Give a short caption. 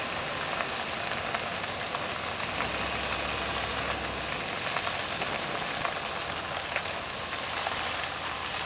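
Driving noise picked up by a camera mounted outside on the front plow frame of a 1992 Chevy Suburban: a steady rush of wind and road noise with the truck's running gear underneath.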